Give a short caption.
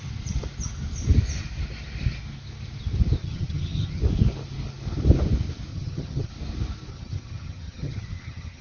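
Outdoor ambience of someone walking with a handheld camera.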